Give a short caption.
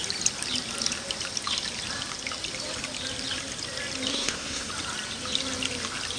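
Water from a small aquarium-pump fountain spilling out of a wooden spout into a planter pond: a steady trickle with many small splashes.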